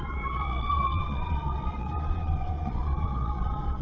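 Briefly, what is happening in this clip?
Two or more emergency-vehicle sirens wail at once, their pitches sweeping up and down and overlapping, over a low steady vehicle rumble.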